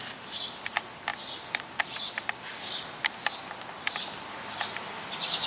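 Songbirds chirping faintly in the background, short calls scattered throughout, with a few sharp ticks. A rapid trill starts near the end.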